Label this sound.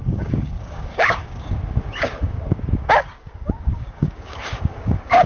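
dog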